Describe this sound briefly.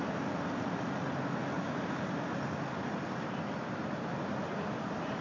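Military convoy of jeeps and pickup trucks rolling slowly along a city street: a steady hum of engines and tyres.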